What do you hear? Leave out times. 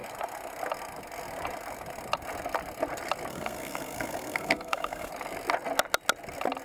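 Mountain bike riding over a dirt forest singletrack: tyres on the dirt and the bike rattling over bumps.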